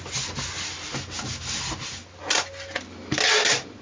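Hands rubbing a paper template flat onto a thin MDF board, a soft scuffing. Then clear adhesive tape is pulled off its roll: a short rasp about two and a half seconds in, and a longer, louder one near the end.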